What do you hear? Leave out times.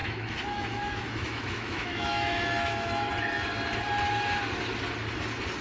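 Vande Bharat Express sounding its horn again and again as it approaches at speed.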